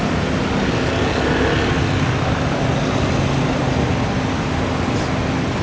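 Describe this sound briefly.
City street traffic: scooters and cars passing and idling at an intersection, a steady wash of engine and tyre noise.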